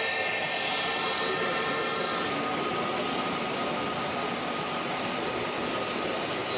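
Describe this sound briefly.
Three-rail O-gauge model trains running on a layout: a steady rush of wheels and motors on metal track.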